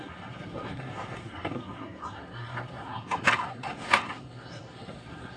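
A few sharp clicks and knocks of metal scissors and a wooden board being handled and set down on a plastic stool, the loudest a pair about three seconds in. Birds chirp faintly in the background.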